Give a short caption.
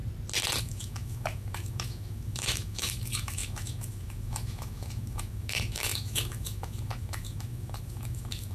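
Capuchin monkey biting and chewing a hard, dry monkey biscuit.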